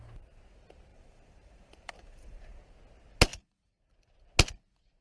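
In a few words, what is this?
shotgun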